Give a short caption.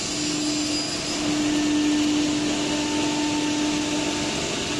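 Ruinuo R-1325F-E CNC router running a cutting job on a wood panel, with its spindle and dust extraction making a steady loud rush.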